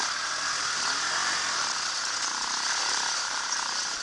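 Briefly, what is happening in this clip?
Dirt bike engine running as the bike is ridden over a rough trail, heard from the rider's helmet camera.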